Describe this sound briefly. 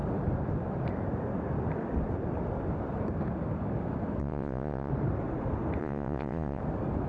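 Whitewater rapids and a small waterfall rushing steadily close by, with a few faint clicks over the top.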